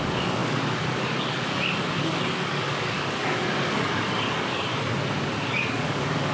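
Steady outdoor background noise with a few short bird chirps scattered through it.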